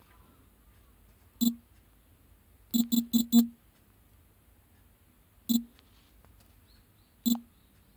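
Phone on-screen keyboard key-press clicks while a word is typed: a single click about one and a half seconds in, a quick run of four, then two more spaced apart.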